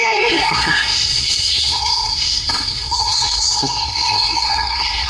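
Young pig-tailed macaque giving a short, wavering, squealing call in the first second, ending in a quick rising glide, followed by near quiet with a faint steady high-pitched hum behind it.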